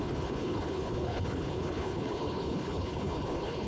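Gas wok burner running under a large wok of frying instant noodles, a continuous rushing noise without pauses.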